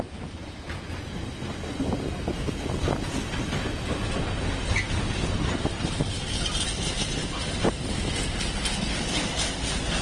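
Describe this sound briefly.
Container wagons of a freight train passing at speed: a steady rumble of wheels on the rails with repeated clicks over the rail joints, and a high-pitched wheel squeal that comes and goes.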